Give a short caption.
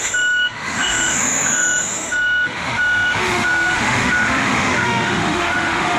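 Forklift engine running as it is driven onto the trailer ramp.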